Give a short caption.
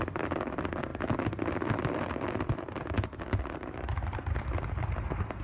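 Large fireworks display: many aerial shells bursting in quick succession, with dense crackling between the sharp reports.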